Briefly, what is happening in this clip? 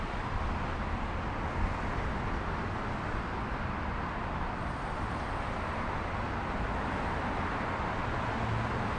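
Road traffic: cars passing on a street, a steady wash of tyre and engine noise.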